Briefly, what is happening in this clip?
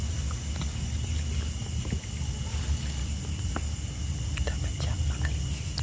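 Night insects trilling steadily at a high pitch, over a low rumble from the handheld camera, with a few faint rustles and clicks.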